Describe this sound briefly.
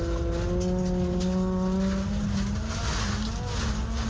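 Folk-race Volvo 850's five-cylinder engine at race throttle, its pitch climbing and falling several times as the driver accelerates, lifts and shifts.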